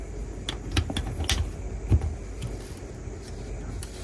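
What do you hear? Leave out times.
Plastic Lego pieces being handled and pressed together: irregular sharp clicks and light rattling.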